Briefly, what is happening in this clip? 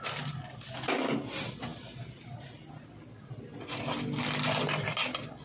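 Handling noise from coils and ferrite rings being set out on a plastic-covered workbench: rustling and light clacking.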